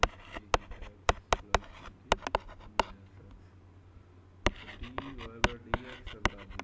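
Sharp, irregular clicks, two or three a second, from a computer mouse button pressed and released stroke by stroke as handwriting is drawn on screen, over a steady low electrical hum.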